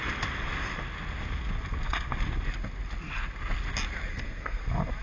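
Rush of wind and water on board a Farr 30 racing yacht heeled over and sailing upwind through chop, with a couple of short sharp clicks partway through.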